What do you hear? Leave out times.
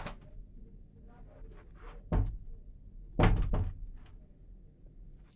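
Domestic pigeons cooing inside their loft.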